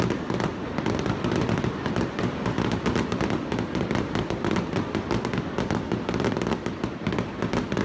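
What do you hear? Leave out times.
Aerial fireworks shells bursting in a continuous rapid barrage, many sharp bangs overlapping with no pause between them.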